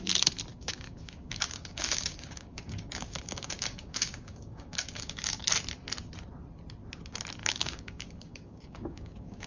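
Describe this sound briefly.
Plastic food packaging crinkling and tearing in irregular bursts, mixed with small clicks and knocks of handling at a kitchen counter.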